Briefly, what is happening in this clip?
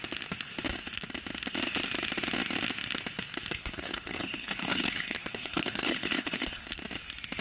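Aerial fireworks display: a dense barrage of rapid bangs and crackling.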